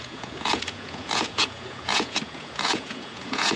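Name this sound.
knife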